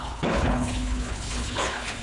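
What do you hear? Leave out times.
Water splashing and pouring in a small bathroom.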